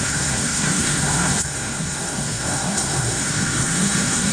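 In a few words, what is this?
hiss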